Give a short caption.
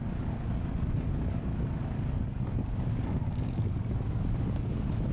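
ATV engine running at steady revs, a low, even rumble.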